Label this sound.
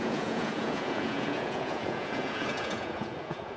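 diesel locomotive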